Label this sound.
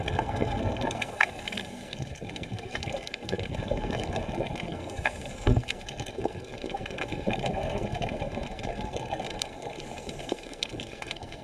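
water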